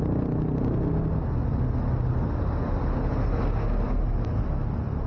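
Motorcycle riding at low speed: a steady low engine and road rumble with wind on the handlebar-mounted microphone.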